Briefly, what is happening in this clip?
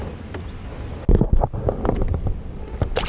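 Handling noise in a plastic kayak.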